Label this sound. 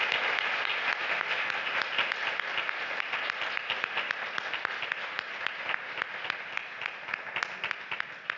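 audience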